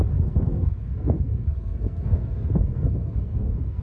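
Wind buffeting the microphone: a steady low rumble broken by a few short crackles.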